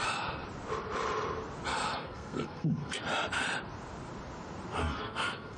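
A man breathing heavily in short, sharp gasps, about one breath a second, with a brief falling vocal sound about two and a half seconds in.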